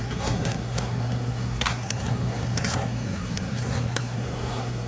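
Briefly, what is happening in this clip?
Steady low hum of room tone, with a few scattered light clicks and taps.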